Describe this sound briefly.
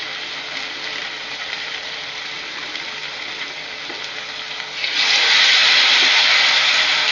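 Batter-coated chapati pieces deep-frying in hot oil.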